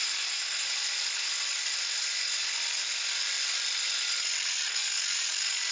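Power tool grinding stone, running steadily: an even high whine over a grinding hiss.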